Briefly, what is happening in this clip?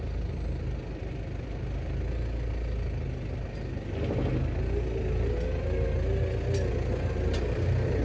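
Tractor diesel engine pulling a mounted plough through the soil, coming closer and growing steadily louder.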